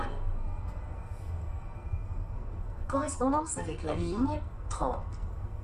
Agn s at work//RadioFreeRobots